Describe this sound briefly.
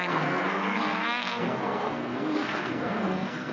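Drift car engines revving hard up and down, with tyres squealing and skidding through slides.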